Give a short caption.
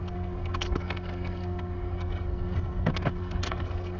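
Light metallic clicks and taps as bearing shells and aluminium engine-block parts are handled and wiped clean, over a steady low machine hum.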